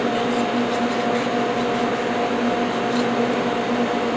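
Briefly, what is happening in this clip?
Steady hum at a constant pitch, with faint soft clicks and squishes as a chef's knife cuts a leg off a raw whole chicken on a wooden board.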